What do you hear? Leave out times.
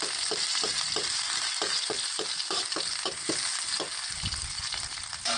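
Cabbage greens sizzling as they fry in a metal wok.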